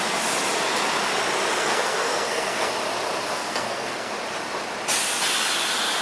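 SEPTA Silverliner V electric multiple-unit commuter cars rolling past close by as the train departs, a steady rush of wheels on rail and car noise. About five seconds in, the hiss gets suddenly louder.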